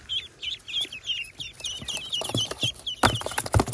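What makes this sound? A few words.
duckling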